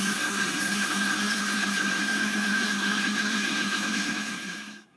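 Electric mixer-grinder running steadily, grinding sugar into powder in its stainless-steel jar, with a constant motor hum and whine. It is switched off and cuts out just before the end.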